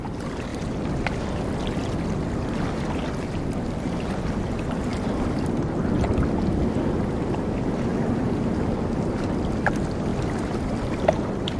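Soft, steady sound of gently moving water from a shallow indoor pool, with a couple of small plinks near the end, fading out at the close.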